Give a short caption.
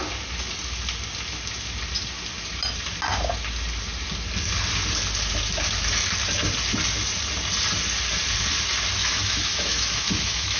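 Green beans, carrot and sweet potato sizzling in a pot on a gas burner while being stirred with a spatula.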